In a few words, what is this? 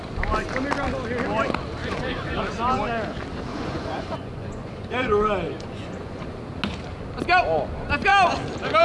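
baseball bat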